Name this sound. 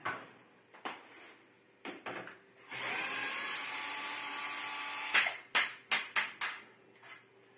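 power drill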